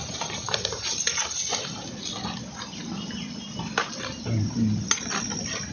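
A metal spoon clinking and scraping in a clay pot of gravy, with a handful of short, sharp clicks scattered through.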